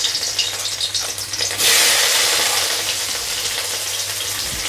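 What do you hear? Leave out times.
Boiled, squeezed soya chunks sizzling as they fry in a little hot oil in a kadai.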